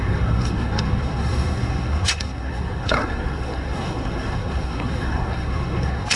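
Sharp cracks of a pressed-fibre plant pot being squeezed and broken open by hand to free a seedling: a loud one about one and a half seconds in, a smaller one soon after, and another near the end, over a low steady rumble.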